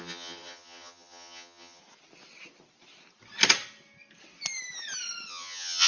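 A loud knock about three and a half seconds in, then a door hinge creaking in one long squeak that falls steadily in pitch for nearly two seconds, with a sharp bang near the end.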